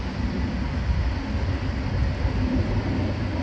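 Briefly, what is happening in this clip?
Jet engine noise from a United Boeing 737-700 (737-724) on approach, its CFM56 turbofans drawing nearer.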